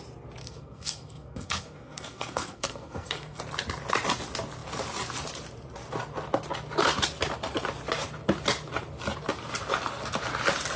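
A cardboard blaster box of 2022 Capstone baseball cards being torn open by hand and its card packs slid out: irregular sharp snaps and clicks of cardboard, with stretches of crinkling and tearing.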